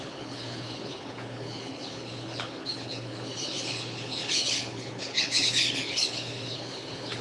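Birds chirping and squawking, busiest and loudest from about three and a half to six seconds in, over a low hum that pulses about once a second.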